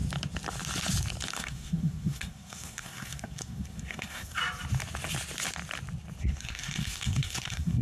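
Thin plastic bag holding a copper round crinkling and crackling in cotton-gloved hands, in irregular small crackles.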